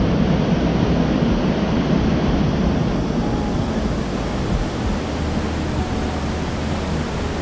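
Steady rush of water from a small waterfall pouring into a pool in a narrow rock gorge.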